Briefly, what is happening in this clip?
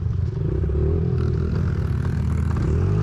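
Small four-stroke single-cylinder Honda minibike engine being ridden hard on a dirt track, its pitch rising and falling again and again as the throttle is opened and closed through the turns.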